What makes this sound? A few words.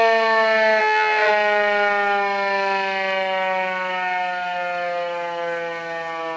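tornado siren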